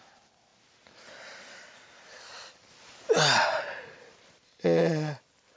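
A man's wordless waking sounds: a loud breathy sigh that falls in pitch about three seconds in, then a short, low voiced groan about five seconds in.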